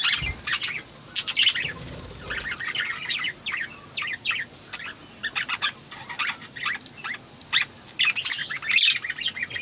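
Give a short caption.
A flock of budgerigars chirping and chattering.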